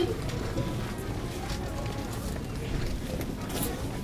Ottignies-Louvain-la-Neuve, Belgique - In the supermarket
Quietly walking in the supermarket on a saturday afternoon. Japanese or chinese people prepairing sushis ans clients buying bottles.
3 December, 14:40